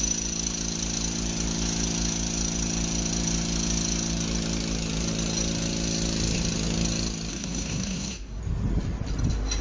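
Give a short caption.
Handheld power tool hammering into the concrete of a bridge wall, running steadily with a fast, even pulse, to break out damaged concrete around a crack.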